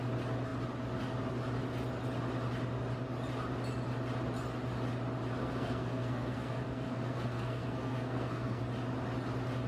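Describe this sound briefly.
Amtrak GE P42DC diesel locomotive's 16-cylinder engine running steadily at a standstill: a constant low drone with a fainter higher tone above it.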